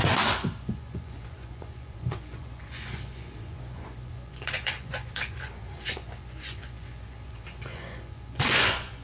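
Two shots from a homemade paper bolt-action rifle, each a short sharp burst as the dart fires and hits a paper target, about eight seconds apart. Soft clicks and rustles in between.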